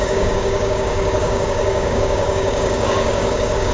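Steady mechanical background hum with a few constant tones and an even hiss, unchanging throughout.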